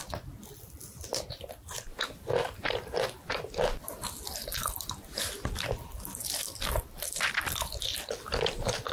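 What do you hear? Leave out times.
Close-miked biting and chewing of Turkish roll lokum, nut-filled Turkish delight with crunchy nut pieces and coatings, as a run of crunches and small clicks.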